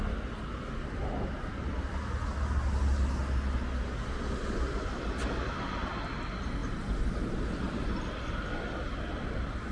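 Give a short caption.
Steady road traffic on a wide multi-lane street: cars and city buses passing in a continuous rumble, with no single event standing out.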